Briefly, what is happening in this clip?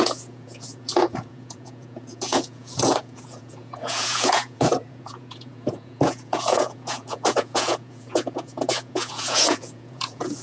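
A sealed trading-card box being slit and torn open by hand: scattered scrapes, crinkles and tearing of plastic wrap and cardboard, with a steady low hum underneath.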